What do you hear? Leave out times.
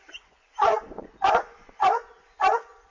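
A dog barking in a steady rhythm.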